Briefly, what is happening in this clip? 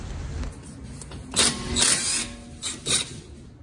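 A few faint, short clicks and knocks of a cordless right-angle impact wrench and its socket being handled and fitted onto a brake caliper bolt. The tool's hammering mechanism is not heard running.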